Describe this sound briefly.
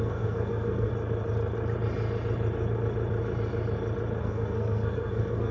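A heavy diesel engine idles steadily with an even hum, heard from inside a vehicle's cab.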